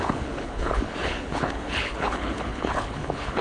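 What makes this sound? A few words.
footsteps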